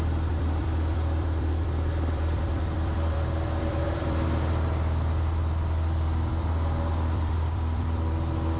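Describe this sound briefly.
Single-engine light airplane's piston engine and propeller, heard from inside the cockpit, running steadily at full power through the takeoff roll and climb-out.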